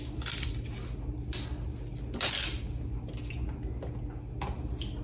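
Green plastic measuring spoons on a ring clicking and clattering as they are handled: a handful of separate light clacks, one a little longer, about halfway through.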